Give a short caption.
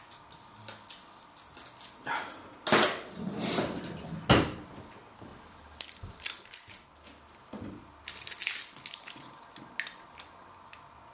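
Handling noises.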